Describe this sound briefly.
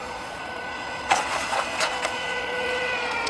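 Electric motor and propeller of a foam RC glider whining steadily, its pitch slowly sinking.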